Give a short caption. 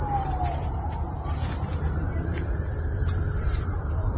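Siren wailing.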